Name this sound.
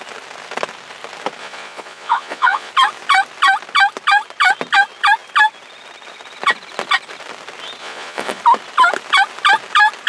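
turkey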